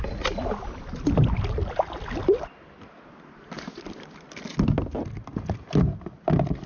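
Knocks and clatter on a kayak, a few sharp ones in the second half, after a low wind rumble on the microphone that cuts off about two seconds in.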